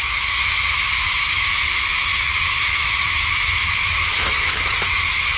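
Steady, shrill chorus of insects with a low rumble beneath it. A few short crackles come about four and a half seconds in.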